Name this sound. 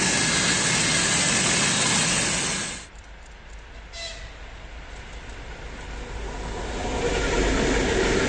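freight train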